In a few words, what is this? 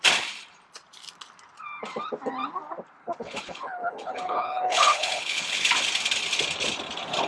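rooster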